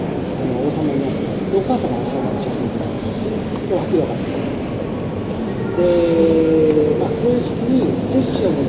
A quiet evening in the Chartres cathedral. Guided tour of Japanese tourists, speaking smoothly, and other tourists looking to the stained glass.
Chartres, France, 31 December, 17:30